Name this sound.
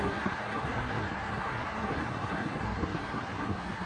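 vehicle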